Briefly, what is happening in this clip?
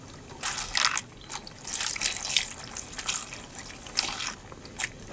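Water splashing and sloshing as a bucket is drawn up out of a concrete well.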